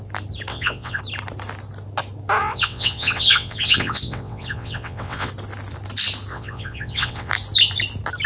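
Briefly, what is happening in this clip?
Budgerigar chirping and chattering in short bursts while pecking at a wooden spinning toy, with scattered sharp clicks and rattles from its plastic balls, which have bells inside, as the beak strikes them and they turn; the clicks are the loudest sounds.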